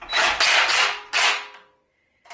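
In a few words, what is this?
power driver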